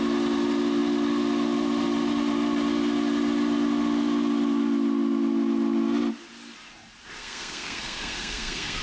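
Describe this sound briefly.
Steam locomotive venting steam in a loud, steady hiss from its open cylinder cocks.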